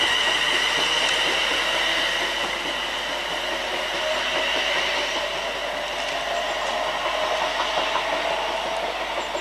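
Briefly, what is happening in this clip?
ScotRail Class 380 electric multiple unit pulling away: its electric traction whine rises slowly in pitch as it accelerates.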